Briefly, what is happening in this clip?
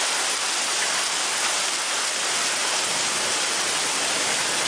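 Heavy thunderstorm rain pouring down steadily, a dense, even hiss.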